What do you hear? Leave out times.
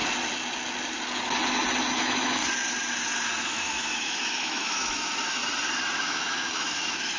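Corded electric drill switched on and running steadily, spinning an abrasive wheel in its chuck that grinds the flat face of a hand-forged knife blade. The motor hum and grinding hiss start suddenly and swell and ease several times as the blade is worked.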